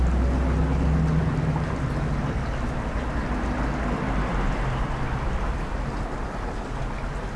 Utena, Lithuania, under the bridge
27 July, 12:20